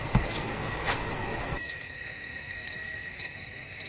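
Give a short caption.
Crickets chirping at night in a steady, pulsing high-pitched chorus.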